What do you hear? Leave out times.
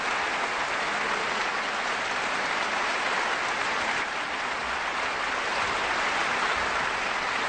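Concert-hall audience applauding steadily after an orchestral performance ends.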